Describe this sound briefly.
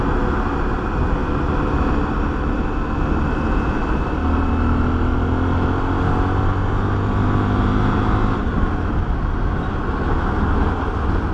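Honda XRE300's single-cylinder engine running steadily while the motorcycle is ridden at road speed, with a constant rush of wind over the helmet-mounted microphone.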